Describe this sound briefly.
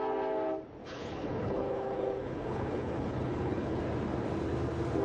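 Diesel-powered trains rolling past with wheel and rail noise over the steady drone of the locomotive engines.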